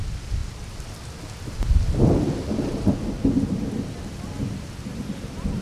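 Steady rain falling, with a roll of thunder that swells about one and a half seconds in and rumbles on, slowly fading.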